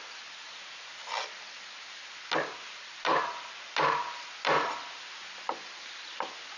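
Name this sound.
knife chopping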